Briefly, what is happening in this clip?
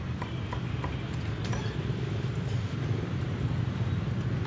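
Steel cleaver chopping roast pork on a thick wooden chopping block.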